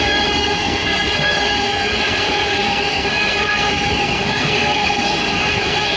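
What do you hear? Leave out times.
Empty ethanol tank cars of a freight train rolling steadily past: a constant rumble of wheels on rail, with steady high-pitched ringing tones above it.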